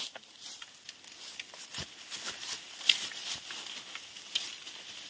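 Footsteps crunching and rustling through dry leaves and bamboo litter, with scattered twig snaps, growing fainter near the end as the walker moves away.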